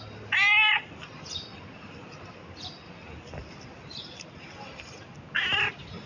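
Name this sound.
cat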